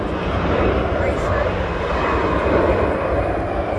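Fixed-wing aircraft passing overhead: a steady engine noise with a deep rumble that swells twice, and a faint high whine in the second half.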